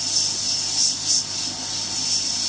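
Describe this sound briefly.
Hot air rework station blowing a steady hiss of hot air onto a phone circuit board, with a low hum under it, heating the solder to take off the battery connector.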